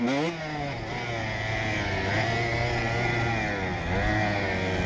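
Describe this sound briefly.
Honda CR125 two-stroke single-cylinder engine at speed, revving up and dropping back again and again as the bike accelerates, shifts and backs off through the track.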